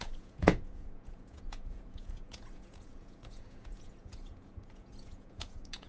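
Trading cards in plastic sleeves being handled and flipped through, making irregular light clicks and rustles, with one sharper click about half a second in.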